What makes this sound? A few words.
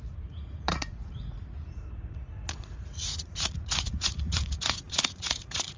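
pouring seeds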